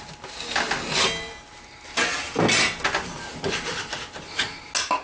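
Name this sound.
hand plane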